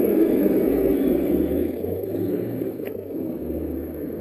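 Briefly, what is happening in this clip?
Simulated diesel engine sound from the EssOne sound module in a Tamiya CC-01 RC Unimog, played through the model's small on-board speaker as the truck drives.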